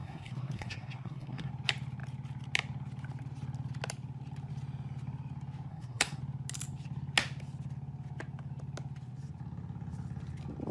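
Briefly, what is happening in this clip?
Scattered sharp clicks and knocks of a small plastic bicycle wheel and its rubber tyre being handled and pried off the rim, over a steady low hum.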